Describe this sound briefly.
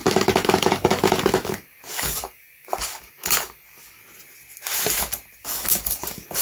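Hands handling a cardboard box of wrapped gummy candies: scattered taps and knocks on the box.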